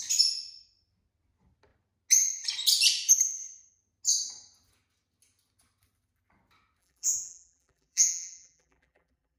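Lovebird chirping in short high-pitched calls: one call near the start, a quick run of several about two seconds in, then three more single calls spaced through the rest.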